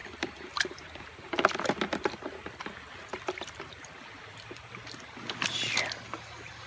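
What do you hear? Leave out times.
Cast net being worked over a plastic bucket of minnows beside a shallow stream.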